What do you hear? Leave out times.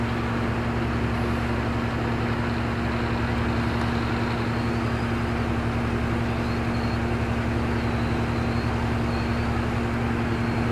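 Steady engine drone running without a break.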